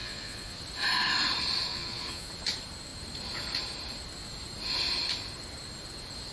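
A few sharp clicks, roughly a second apart, and two short breathy noises, one about a second in and one near five seconds, from a person handling things at a desk.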